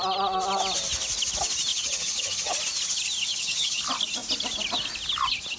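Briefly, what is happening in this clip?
A brood of chicks peeping constantly in rapid high chirps.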